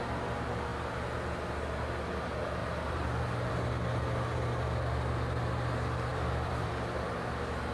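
Small Broan ceiling exhaust fan running, working normally: a steady low motor hum with airflow rush, swelling slightly near the middle.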